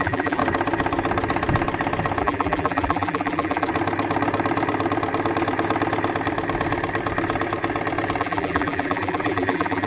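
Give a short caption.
3-inch scale live-steam Case traction engine running as it is driven along, its exhaust beats coming fast and even.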